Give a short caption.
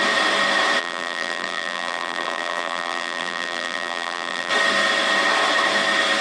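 Benchtop drill press motor running steadily while its bit bores slowly into a thick block of metal held in a machine vise.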